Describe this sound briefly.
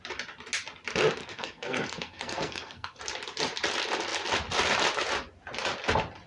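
Plastic zip-top freezer bags crinkling and rustling as they are handled and filled with sliced onions.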